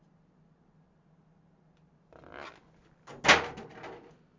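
Packaging being handled on a desk: a short rustle a little before halfway, then a louder sharp knock and crinkle about three-quarters of the way through, over a faint steady hum.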